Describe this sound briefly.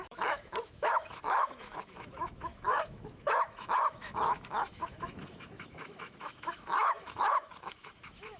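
Young Doberman barking repeatedly in quick runs of short barks with brief pauses between them. It is the dog being worked up by a helper during bite training.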